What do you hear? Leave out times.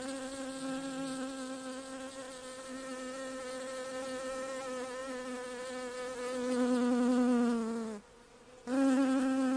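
A bee buzzing steadily at close range, a loud pitched drone.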